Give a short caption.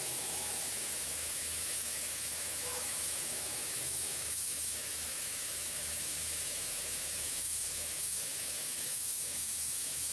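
Air spray gun hissing as it sprays paint onto a plastic car bumper.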